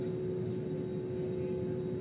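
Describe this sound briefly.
Cabin noise of an Airbus A320-family jet taxiing: a steady drone from the engines with a constant humming tone.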